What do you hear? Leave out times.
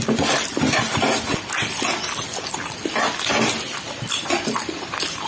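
Close-up eating sounds: a person chewing with wet mouth clicks and lip smacking, with crunches of raw cucumber slices, many short irregular clicks throughout.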